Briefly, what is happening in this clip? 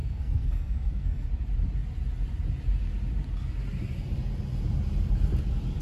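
Car driving on a wet road, heard from inside the cabin: a steady low rumble of engine and tyres.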